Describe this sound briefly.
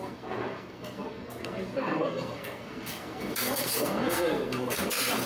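Restaurant clatter: dishes and metal spoons clinking in short sharp knocks throughout, over people's voices talking and a brief laugh.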